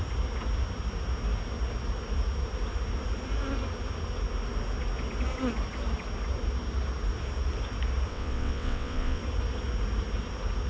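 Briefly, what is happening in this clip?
Honeybees buzzing around an opened hive as frames are lifted out.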